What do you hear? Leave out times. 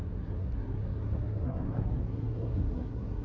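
Car pulling away from a standstill.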